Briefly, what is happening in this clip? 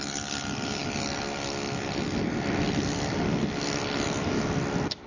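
Radio-controlled model Spitfire's engine and propeller running during takeoff and climb-out.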